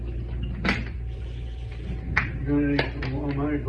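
Steady low road rumble inside a moving car, with two sharp knocks in the first half. A voice with held, stepping pitches comes in near the end.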